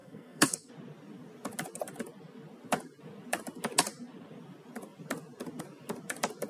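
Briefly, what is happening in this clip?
Computer keyboard typing: irregular keystrokes, some single and some in quick runs, with short pauses between words of code.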